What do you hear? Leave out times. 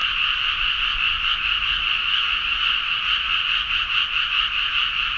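Dense, unbroken chorus of many Japanese tree frogs croaking together, a steady high-pitched wall of calls.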